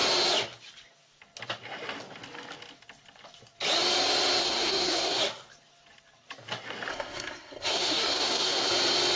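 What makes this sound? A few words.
drain cleaning machine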